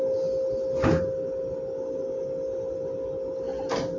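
A steady, even hum at one pitch, with two brief, sharp noisy bursts, one about a second in and one just before the end.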